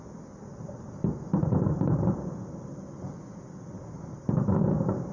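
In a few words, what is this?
fireworks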